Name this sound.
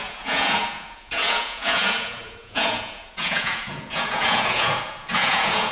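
trowel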